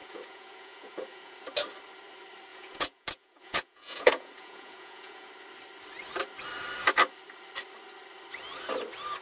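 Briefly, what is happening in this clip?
Pneumatic brad nailer firing brads into pine pallet wood: many sharp single shots, some spaced out and some in quick runs.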